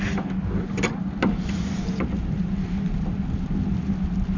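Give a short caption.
Scattered clicks and light knocks of hand tools working on a battery cable end, over a steady low hum.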